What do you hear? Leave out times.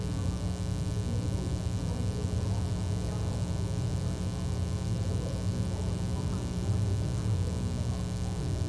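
Steady electrical hum and buzz, a stack of even tones that does not change.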